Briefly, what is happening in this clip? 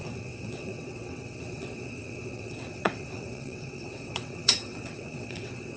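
Handling noise of multimeter test leads, alligator clips and a capacitor on a cutting mat: a few small clicks and knocks.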